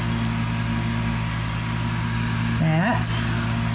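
Steady low mechanical hum with a thin steady high tone over it, unchanging throughout. A short voiced sound, like a murmured 'um', comes about three seconds in.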